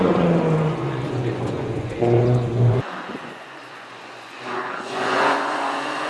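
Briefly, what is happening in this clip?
Renault Clio Sport rally car's engine at full throttle on a stage, its pitch rising through each gear and dropping sharply on gear changes and braking.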